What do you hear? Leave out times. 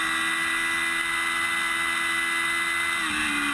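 Formula SAE race car engine running hard, heard from the car's roll bar. The engine note rises and falls with the throttle.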